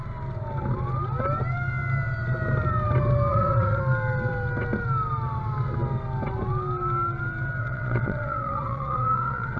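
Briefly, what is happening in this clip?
Fire engine siren wailing while the truck drives. Each cycle climbs quickly to a held high tone.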